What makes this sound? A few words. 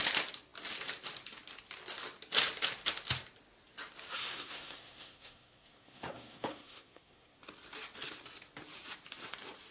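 plastic bag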